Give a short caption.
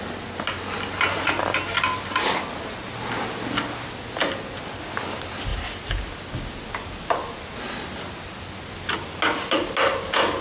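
Irregular clicks and light metallic ticks from a bicycle's mechanical disc brake caliper being adjusted on the front wheel, ending in a quick run of clicks as the caliper's red pad-adjustment knob is turned by thumb.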